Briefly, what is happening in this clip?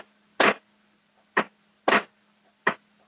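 Dry-erase marker writing on a whiteboard: about eight short, separate strokes at an uneven pace, with a faint steady hum beneath.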